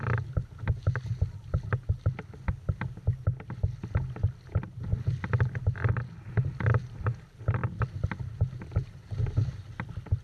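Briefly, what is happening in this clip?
Sit-on-top kayak moving through choppy sea: water slapping and splashing against the plastic hull in quick, irregular knocks over a steady low rumble.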